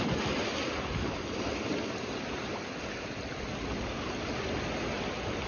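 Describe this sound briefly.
Small sea waves washing in over rocks and a pebble beach.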